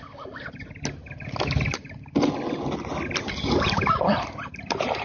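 Scattered clicks and knocks from a fishing rod and spinning reel being handled close up in a small boat, with a sharp click about one and a half seconds in.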